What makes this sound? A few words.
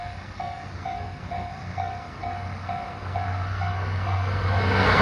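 train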